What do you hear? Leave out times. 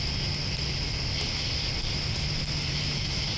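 An owl hooting in short groups of three or four arched hoots, recurring several times, over the steady high chirping of grasshoppers and the scattered pops of a crackling campfire. A low, steady hum sits underneath.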